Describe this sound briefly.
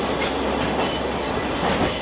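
Trolley train of the Sagano Scenic Railway running, with the clatter of its TR209 bogies over the rail joints.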